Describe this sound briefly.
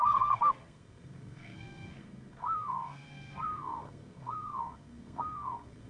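Zebra dove (perkutut) singing: phrases of fast rolling coo notes repeated over and over.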